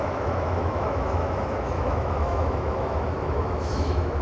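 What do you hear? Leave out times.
Running noise inside an MTR M-Train electric multiple unit: a loud rumble of wheels and traction that gradually dies down, with motor whines falling in pitch, as the train slows down.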